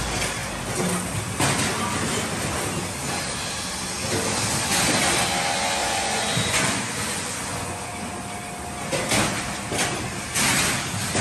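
Log debarking machines running: a steady, dense mechanical clatter and grind of bark being stripped from the logs. Sharp knocks come now and then as logs drop and roll on the steel conveyor frames, and there is a brief squeal about halfway.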